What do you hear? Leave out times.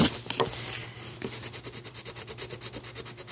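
Marker pen rubbing rapidly back and forth over a surface, colouring in, in long runs of scratchy strokes. A few short knocks come along the way.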